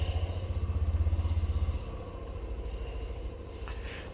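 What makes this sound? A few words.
motorcycle engine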